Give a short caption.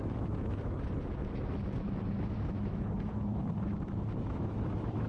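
Stock car engine running hard under racing load, heard from an onboard camera with heavy wind noise on the microphone.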